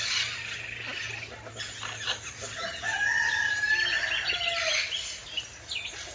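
A rooster crowing. The end of one crow falls away right at the start, and a second, quieter crow is held for about two seconds from about two and a half seconds in.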